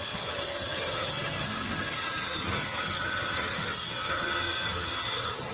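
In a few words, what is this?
circular saw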